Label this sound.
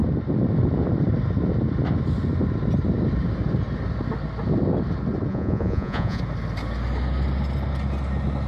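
bulldozer engine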